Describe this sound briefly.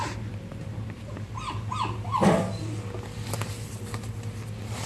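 Dog whining.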